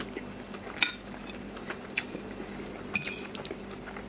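Metal fork clinking against a ceramic dinner plate as scrambled egg is scooped up, a few sharp clinks with the last ringing briefly, and quiet chewing between.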